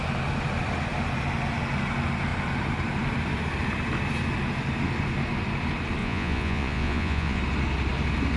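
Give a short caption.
Roots air blower running steadily: a continuous low machine hum with an even hiss above it, the blower supplying aeration air to a sewage treatment tank.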